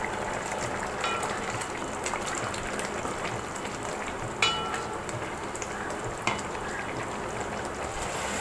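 Pineapple and jaggery mixture boiling and sizzling steadily on high flame in a metal uruli, as the jaggery syrup cooks down. A few light clinks of a wooden spatula against the metal vessel, with a louder knock near the end.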